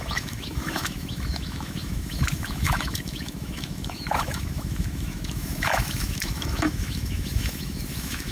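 Feet squelching and splashing through shallow water and mud, a string of separate steps with the loudest few near the end, over a steady low rumble.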